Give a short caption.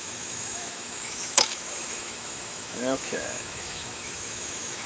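A steady, high-pitched drone of insects.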